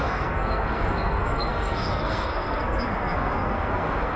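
Steady wind rumble and hiss buffeting the camera microphone.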